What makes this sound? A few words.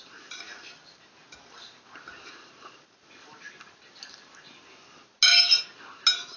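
cutlery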